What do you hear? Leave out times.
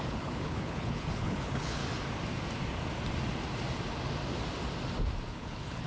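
Steady rumble and hiss of surf breaking on an open beach, with wind noise on the microphone.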